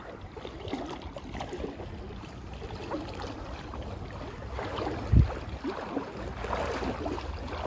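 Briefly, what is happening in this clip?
Floodwater running out of an overflowing lake.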